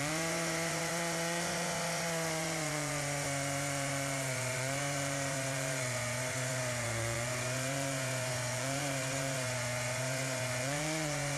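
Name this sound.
chainsaw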